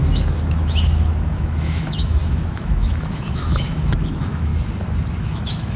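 Footsteps on pavement, irregular taps, over a steady low rumble, with a few short high chirps.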